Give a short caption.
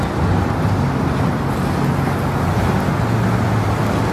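Steady city street traffic noise: a continuous hum and hiss of cars running and passing.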